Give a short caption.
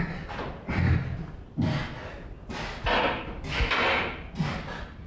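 A person breathing hard and forcefully while exerting.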